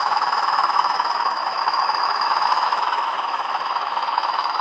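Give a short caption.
Bachmann Class 20 model locomotive's DCC sound decoder playing a Class 20 English Electric diesel engine sound through small speakers as the model runs past under power, with a steady high whistle over the engine note.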